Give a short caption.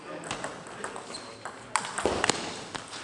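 Table tennis ball clicking sharply off the bats and the table again and again during rallies, with voices talking in the background of the hall.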